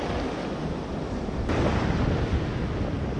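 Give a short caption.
Ocean surf breaking and washing around the legs in shallow water, with wind buffeting the microphone.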